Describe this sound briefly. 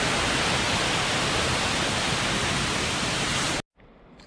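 A tall waterfall pouring down a rock face, a steady, dense rush of falling water.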